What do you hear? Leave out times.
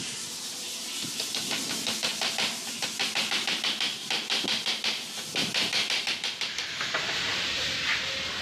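Corded electric drill running under the trigger as it bores into a uPVC window frame, its pitch rising and falling.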